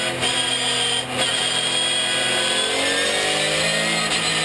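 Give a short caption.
Porsche 911 GT3 Cup race car's flat-six engine heard from inside the cockpit, revving hard through the gears: the pitch climbs in each gear and drops abruptly at each shift.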